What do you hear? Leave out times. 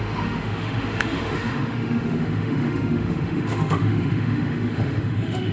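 Stainless-steel bowls clinking and scraping as they are handled and set down.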